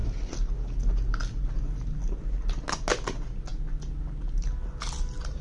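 Crisp papad being snapped by hand and bitten, with chewing: several sharp crunches, the loudest cluster about two and a half seconds in.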